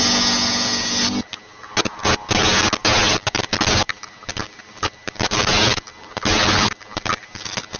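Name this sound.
scroll saw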